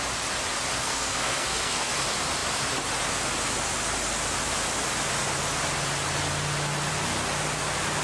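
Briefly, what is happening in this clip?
Steady rush of a waterfall cascading down rockwork, with the low hum of the safari truck's engine underneath.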